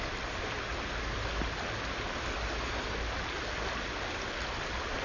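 Small trout stream's fast water running in a steady, even rush, with a low rumble underneath.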